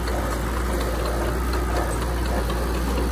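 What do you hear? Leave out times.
Bulldozer's diesel engine running steadily, with occasional sharp clanks.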